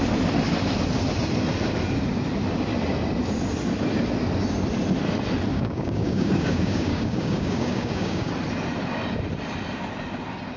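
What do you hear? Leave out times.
Freight train cars rolling past on the rails, a loud steady rumble from the wheels on the track.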